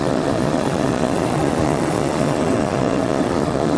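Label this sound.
balloon burner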